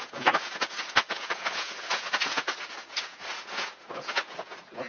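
Plastic packaging and bubble wrap crinkling and rustling as lighting gear is unpacked by hand, in quick irregular crackles, with a sharper knock about a second in.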